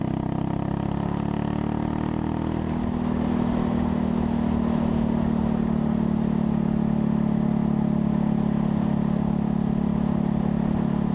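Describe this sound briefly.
Buell Blast's single-cylinder engine running under way on its freshly rejetted carburetor.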